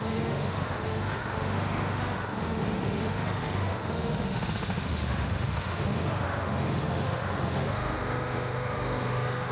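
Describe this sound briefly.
Elemax 5 kVA portable generator with its Honda petrol engine running steadily after being restored and serviced, a loud, even engine note.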